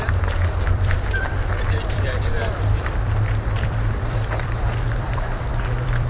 Montreal: Mount Royal (walk to Colline de la Croix) - Mount Royal (walk to Colline de la Croix)
equipment used: Homemade binaural headphones + Sony minidisc recorder
A short walk up to Colline de la Croix, along a path adjacent to a transmitter tower to the summit near the cross